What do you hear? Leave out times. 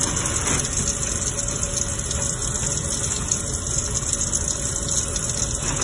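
Tap water running steadily from a faucet into a deep utility sink, with hands being washed under the stream.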